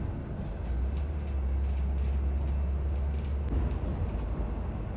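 Interior ride noise of a moving city bus: a deep engine and road drone with scattered clicks and rattles from the fittings. The deepest part of the drone eases about four seconds in.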